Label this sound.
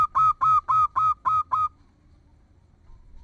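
zebra dove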